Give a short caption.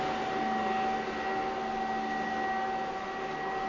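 Upright vacuum cleaner running with a steady hum and whine.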